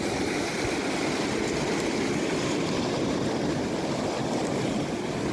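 Sea surf breaking and washing over rocks at the water's edge, a steady rush.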